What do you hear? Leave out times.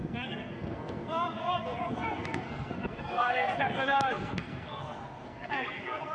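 Voices shouting during a football match, in several short bursts.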